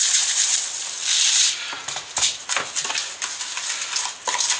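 Bird seed mix poured from a glass jar into a plastic tub, a dry hiss and rattle of loose seed, with scattered clicks and taps as the jar and seed are handled and the seed is worked into the sticky batter.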